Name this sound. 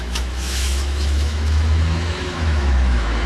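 vehicle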